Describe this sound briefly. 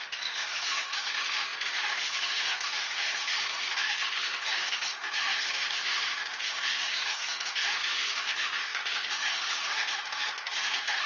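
Many marbles rolling and clattering through a plastic Galt marble run's tracks and funnels.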